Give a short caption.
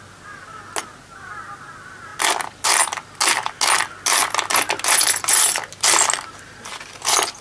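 Small metal lighter parts clinking and rattling against each other as a hand sifts through a drawerful of them.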